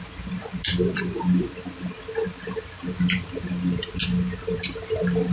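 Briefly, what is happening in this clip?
Close-miked chewing of grilled fish and rice, with frequent irregular wet mouth clicks and lip smacks.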